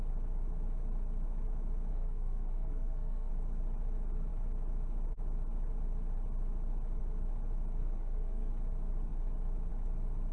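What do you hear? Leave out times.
Semi truck's diesel engine idling steadily, heard inside the cab.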